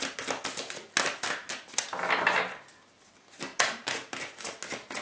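A tarot deck being shuffled by hand: quick runs of sharp card clicks in bursts, with a short pause about two and a half seconds in.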